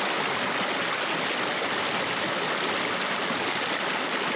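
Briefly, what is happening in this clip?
Creek water rushing in a steady, unbroken wash.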